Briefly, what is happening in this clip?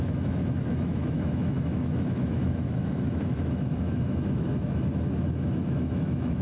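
Steady cabin noise of an Embraer twin-turbofan regional jet in flight: a continuous engine drone and airflow rush, with a faint steady whine above it.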